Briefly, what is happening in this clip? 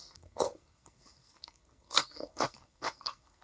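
Close-miked eating sounds: a man chewing rice and chicken curry eaten by hand, with wet lip-smacks and mouth clicks.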